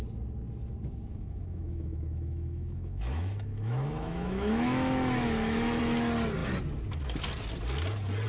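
Off-road vehicle's engine idling low, then revving up hard about three seconds in and holding high revs for about three seconds with a rushing hiss, before dropping back. A second, shorter rev comes near the end.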